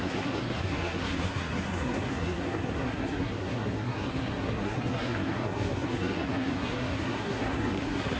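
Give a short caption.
Double-stack container train cars passing at speed: steel wheels running on the rails in a steady, loud rumble.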